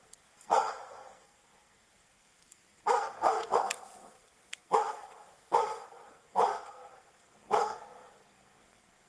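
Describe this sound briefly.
A hunting dog barking about a dozen times in irregular bursts.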